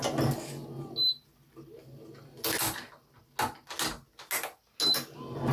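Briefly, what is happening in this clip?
Badminton racket being restrung with BG80 string.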